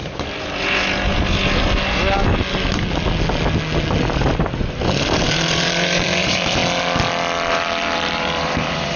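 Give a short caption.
Propeller aircraft engines droning as small planes fly low display passes, with people talking.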